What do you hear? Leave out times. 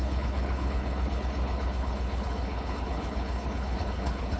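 Engine of an old GAZ lorry running at a slow crawl as the truck rolls onto a weighbridge, a low rumble that grows steadily louder as it draws close and stays strong as the cab passes.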